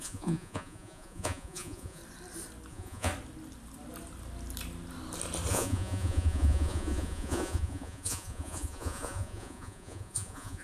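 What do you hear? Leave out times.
Close-up eating sounds: chewing a soft boiled egg and instant noodles in broth, with sharp clicks of a metal spoon against the plate.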